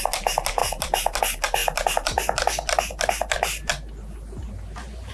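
Paper towel being handled and crumpled: a quick run of crisp crackles, about eight a second, that stops about three and a half seconds in.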